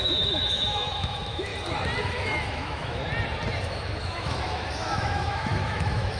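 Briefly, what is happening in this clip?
A basketball bouncing on a hardwood gym floor, with overlapping voices of players and spectators echoing around a large gym.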